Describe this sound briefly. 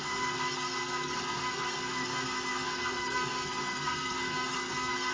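KitchenAid stand mixer running.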